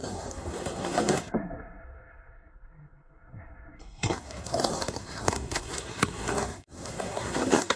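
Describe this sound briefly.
Skateboard wheels rolling over rough, cracked asphalt and concrete.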